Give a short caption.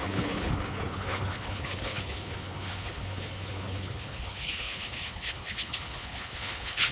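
Garden hose spray nozzle spraying water over a car's engine bay, the spray hissing and spattering on the engine parts, rinsing off degreaser.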